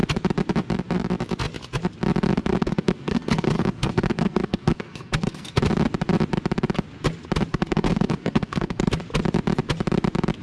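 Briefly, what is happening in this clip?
Fireworks closing barrage heard right at the firing racks.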